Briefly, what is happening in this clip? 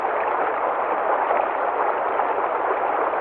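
Small forest stream flowing over rocks: a steady, even burble of running water.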